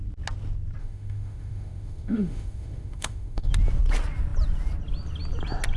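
Handling noise of rigging and casting a baitcasting rod: scattered sharp clicks and knocks, then a loud low rush on the microphone about three and a half seconds in as the arm swings through the cast. Short, high repeated chirps, likely a bird, come near the end.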